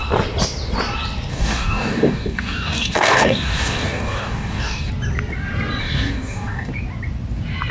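Short, high chirping calls repeated throughout, with one brief splash of water about three seconds in, the loudest sound.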